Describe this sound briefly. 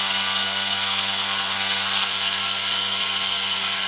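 Air spray gun hissing steadily as wood finish is sprayed onto a wooden bed, over a steady machine hum.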